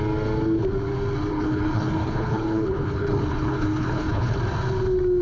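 Kawasaki ZX-6R 636 inline-four engine at high revs under full throttle, its pitch climbing and then dropping as it shifts up, about half a second in and again about two and a half seconds in. Near the end the throttle closes and the pitch falls as the bike slows. Heavy wind rush runs under the engine sound.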